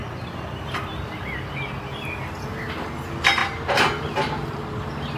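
Diesel engine of a JCB telescopic wheel loader idling steadily, with birds chirping over it. Two brief sharp noises come about three and three and a half seconds in.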